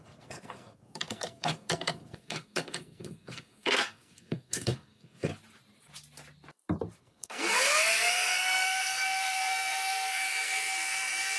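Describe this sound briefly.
Small clicks and taps of metal parts being handled and fitted.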